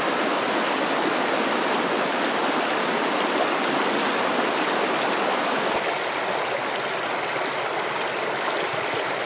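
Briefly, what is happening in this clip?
Nature ambience in changing sections.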